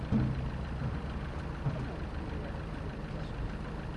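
A truck engine idling steadily, a low even hum, with a brief louder bump shortly after the start.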